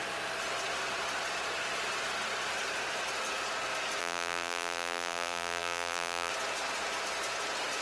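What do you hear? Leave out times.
Kubota semi-crawler tractor's diesel engine running steadily while it tows a round baler taking in rice straw, the engine and baler machinery making a loud, constant mechanical din with a steady hum.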